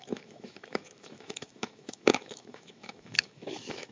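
Close-up eating sounds of shortbread with chocolate-nut spread: chewing, with irregular sharp clicks and smacks of the mouth, the loudest a little over two seconds in and another at about three and a half seconds.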